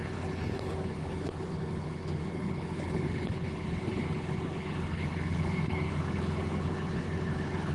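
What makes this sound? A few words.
combine harvester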